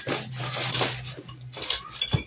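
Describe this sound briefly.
Cordless drill-driver driving screws to fasten a metal electrical box.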